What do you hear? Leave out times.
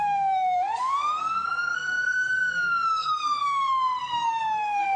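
Fire truck siren sounding a slow wail.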